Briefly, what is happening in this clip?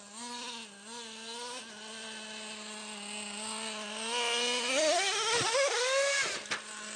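Traxxas T-Maxx nitro RC monster truck's small two-stroke glow-fuel engine revving up and falling back several times, returning to a steady idle between runs.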